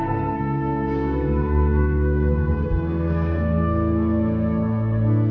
Bonn, Münster / Cathedral, Letzter Soundcheck vor Hochzeit / Last Soundcheck before wedding